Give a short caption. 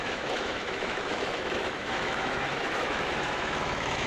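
Tunwal Elektrika e-bike ridden over a rough, broken road: wind rushing over the microphone with steady rattling and jolting from the bike's body.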